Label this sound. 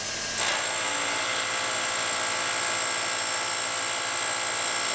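milling machine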